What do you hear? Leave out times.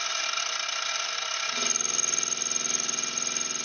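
Mini mill's spindle motor running steadily with a high whine.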